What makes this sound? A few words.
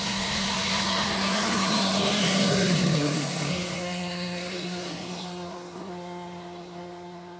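model airplane engine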